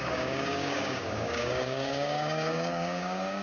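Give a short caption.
Fiat Seicento rally car's small four-cylinder engine revving hard under acceleration.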